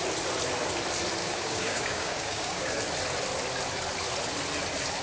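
Water streaming down the strands of a tall mylar-ribbon water curtain in a high atrium, a steady even splashing.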